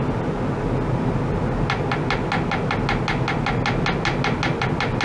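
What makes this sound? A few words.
hammer tapping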